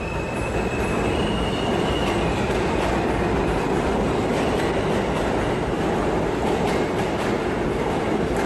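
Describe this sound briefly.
R160B subway train with Alstom propulsion accelerating out of the station.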